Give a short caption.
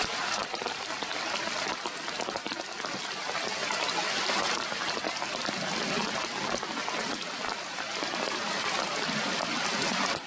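Steady rain falling on the forest canopy, a hiss filled with many small drop patters on leaves and branches.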